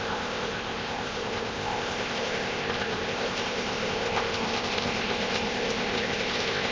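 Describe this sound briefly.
Compact tractor engine running at a steady pitch, growing louder as the tractor draws near.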